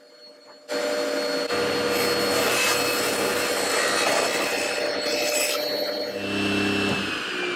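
Laguna Fusion 3 table saw ripping a board: a sudden loud cutting noise starts about half a second in and runs for several seconds. Near the end the saw's whine falls steadily in pitch as the blade slows down.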